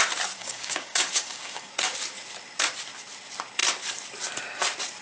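A deck of Romance Angels oracle cards being shuffled by hand, with sharp card snaps about once a second and softer riffling between.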